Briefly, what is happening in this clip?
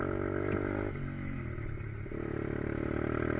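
Stomp pit bike's 125cc Lifan single-cylinder four-stroke engine under load, rising in pitch as it pulls through the gears.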